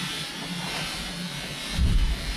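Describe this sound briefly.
Steady buzzing hiss of background machinery in a small shop room.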